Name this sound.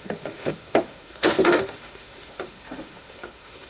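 hand saw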